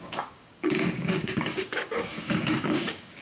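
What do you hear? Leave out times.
Powdered peanut butter being shaken out of a plastic jar into a ceramic bowl.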